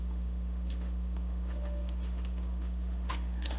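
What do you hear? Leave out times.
Someone chewing and eating, small soft clicks and crunches scattered irregularly, over a steady electrical hum that is the loudest thing throughout.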